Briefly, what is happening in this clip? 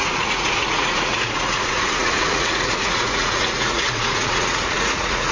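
Tractor engine running steadily with a constant, even noise, powering a mounted reaper binder.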